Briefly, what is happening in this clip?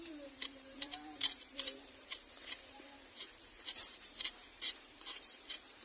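Wood fire in a clay chulha crackling faintly.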